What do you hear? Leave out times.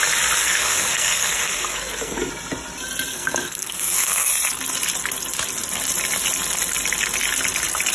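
Floured milkfish pieces frying in hot oil in a wok: a steady sizzle with spattering pops.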